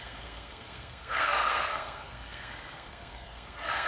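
A woman breathing hard with exertion while working dumbbells: one sharp, breathy exhale a little over a second in, and another starting at the end.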